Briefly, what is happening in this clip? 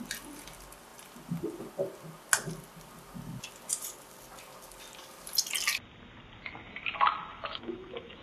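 A wooden spoon stirs and presses a blended seasoning puree through a stainless steel mesh strainer sitting in a metal bowl. There are wet squishing and scraping sounds, several sharp knocks of spoon on metal, and liquid dripping and running into the bowl.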